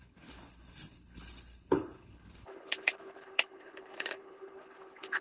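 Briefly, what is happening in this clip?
Small paint roller working wet oil-based paint across a flat panel: soft repeated rubbing strokes.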